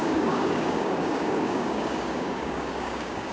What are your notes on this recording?
Subway station Venloer Str./Gürtel. recorded july 4th, 2008. project: "hasenbrot - a private sound diary"